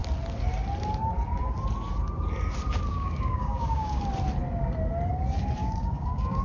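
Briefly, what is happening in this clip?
Emergency vehicle siren in a slow wail.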